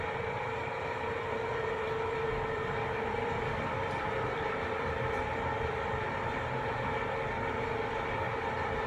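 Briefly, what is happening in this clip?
LG high-speed elevator car travelling upward, heard from inside the car: a steady rushing hum with a constant mid-pitched whine running through it.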